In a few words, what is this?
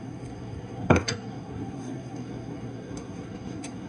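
spice jar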